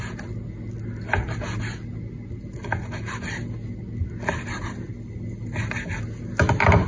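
Chef's knife slicing through a salami stick onto a wooden cutting board: soft, repeated scraping cuts, about one to two a second. A louder knock and scrape about six and a half seconds in.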